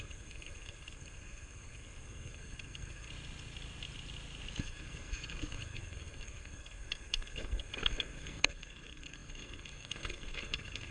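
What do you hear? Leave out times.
Motor scooter riding slowly over a bumpy dirt road: a low, steady rumble of engine and wind.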